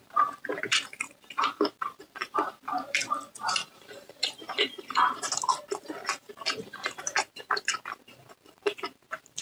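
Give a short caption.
A person chewing a mouthful of curry and fried rice: a faint, irregular run of wet chewing clicks and mouth sounds.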